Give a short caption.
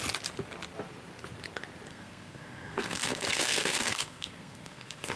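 Cellophane wrapper crinkling as it is worked off a pack of patterned paper, in two spells.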